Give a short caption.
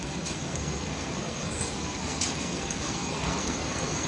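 Steady rumble and hum of parked airliners at the gate, with a faint steady high whine, heard from inside a glass-walled jet bridge.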